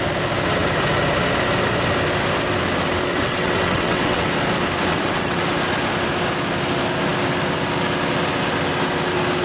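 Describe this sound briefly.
MTU/Detroit Diesel 12V4000 V12 diesel engine of a 1650 kW generator set running at a steady speed: loud, even engine noise with a steady high whine over it.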